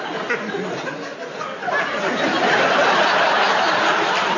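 Live comedy audience laughing, the laughter swelling and growing louder about two seconds in.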